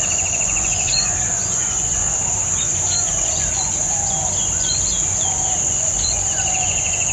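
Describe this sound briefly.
Steady high-pitched drone of insects.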